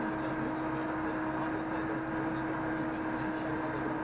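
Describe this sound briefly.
Valtra tractor's engine running steadily under load, heard from inside the cab while driving across a field, with a constant whine held over the drone.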